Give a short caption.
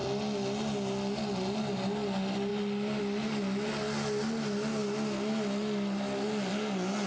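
Dodge Ram diesel pulling truck at full throttle dragging a weight-transfer sled.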